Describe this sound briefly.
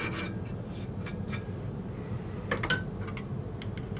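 A flat hand file rasps in quick, even back-and-forth strokes across a flush rivet set in a rusty metal plate in a vise, filing it smooth with the surface.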